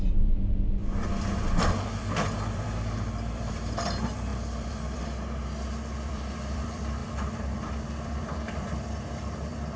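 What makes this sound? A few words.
excavator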